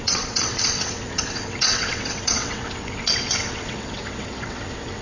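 A metal spoon clinking and scraping against a small glass bowl while flour is spooned out of it: about ten sharp, irregular clinks in the first three and a half seconds.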